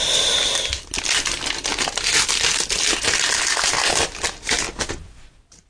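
A Pokémon booster pack's foil wrapper being torn open and crinkled by hand as the cards are pulled out, with a sharp rip about a second in and dense crinkling after it. It cuts off suddenly just before the end.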